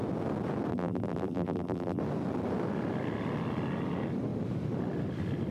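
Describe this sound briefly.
Motorcycle riding at a steady cruising speed: engine and road noise mixed with wind rushing over the microphone.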